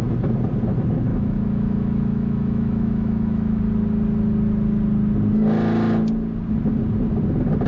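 Supercharged 6.2-litre LT4 V8 of a 2022 Camaro ZL1 through an H-pipe catback exhaust, heard from inside the cabin while driving: a steady low exhaust rumble. It swells briefly about five seconds in, eases off, and then gives a few short crackles near the end.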